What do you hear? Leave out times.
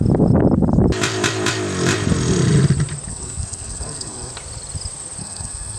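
Insects trilling steadily at a high pitch, as crickets do in a grass field.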